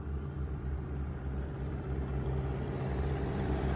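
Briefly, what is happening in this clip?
Diesel tractors driving past close by one after another, a steady low engine drone that swells as each one passes, with tyre noise on the wet road.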